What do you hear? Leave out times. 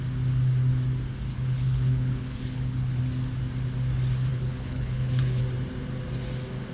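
A small engine running steadily, a low hum that swells and eases slightly in loudness.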